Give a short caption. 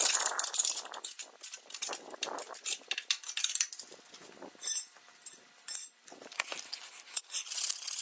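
Screwdriver scraping caked grass off the underside of a Husqvarna walk-behind mower deck and off its steel blades: scratchy metal-on-metal scraping with many quick clicks and taps.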